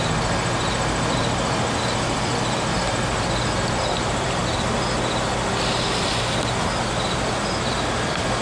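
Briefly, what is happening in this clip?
Outdoor evening background.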